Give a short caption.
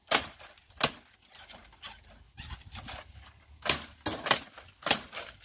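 Dry palm stalks and leaf litter cracking and snapping as they are handled: about eight sharp cracks at uneven intervals, with quiet between them.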